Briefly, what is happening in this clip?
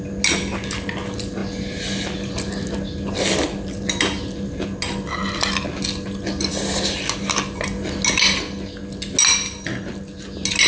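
Metal spoon stirring fried short noodles in a bowl, clinking and scraping against the bowl in irregular clicks. A faint steady hum runs underneath.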